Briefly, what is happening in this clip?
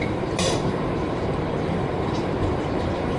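Kitchen utensils and containers clinking and knocking while a drink is prepared.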